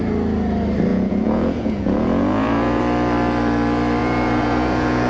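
Can-Am Renegade 500 ATV's single-cylinder engine running through a Big Gun Evo aftermarket end silencer while riding. The engine note dips about two seconds in, then rises and holds steady at a constant throttle.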